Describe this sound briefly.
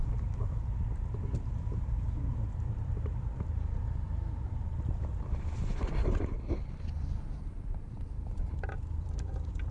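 Steady low rumble throughout.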